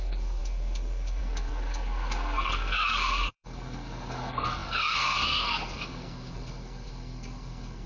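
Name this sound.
tyre squeal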